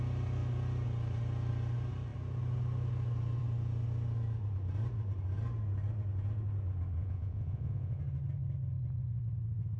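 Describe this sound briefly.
Ski-Doo Grand Touring snowmobile engine running while the machine is ridden along a snowy trail, its pitch rising and falling with the throttle.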